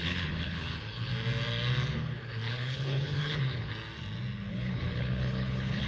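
Several demolition derby cars' engines running across the arena, a continuous low rumble that rises and falls in pitch as the drivers rev.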